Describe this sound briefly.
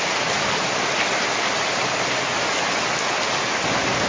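Heavy rain falling steadily, an even hiss of rain on leaves and surfaces.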